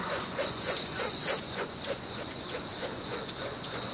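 Animal-like calls: a steady high-pitched trill with short calls repeating about three times a second.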